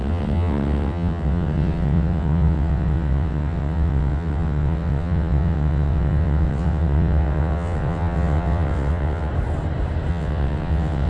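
Diesel locomotive running with a steady low drone.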